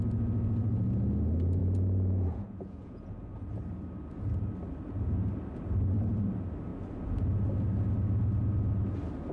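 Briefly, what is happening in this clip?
Engine of a snow-clearing machine working through deep snow, heard from its cab.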